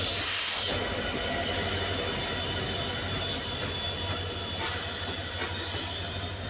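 A diesel-hauled passenger train pulling into a station: a loud rush of noise in the first second as the locomotive goes by, then the coaches roll past with a steady high-pitched wheel squeal that rises slightly near the end, over a low engine thrum, as the train slows on arrival.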